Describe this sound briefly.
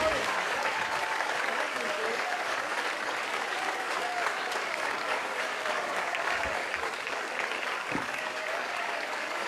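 Audience applauding, with scattered voices over it, slowly dying down.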